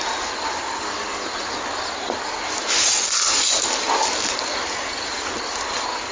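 Tall grass rustling briefly about two and a half seconds in, with a few small clicks, as a German Shepherd puppy pushes through it; otherwise a faint background.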